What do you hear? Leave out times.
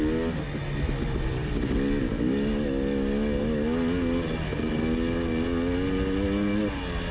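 KTM 300 XC dirt bike's two-stroke single-cylinder engine under way, revving up and down over and over as the rider works the throttle through the trail.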